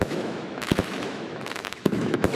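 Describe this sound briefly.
Firework batteries firing in rapid succession.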